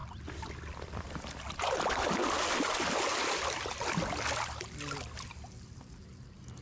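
A sturgeon thrashing in shallow water. About one and a half seconds in there is a loud burst of splashing that lasts around two seconds, followed by a few smaller splashes.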